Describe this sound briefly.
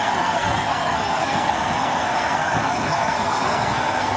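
Steady engine drone with a constant hum from vehicles idling close by.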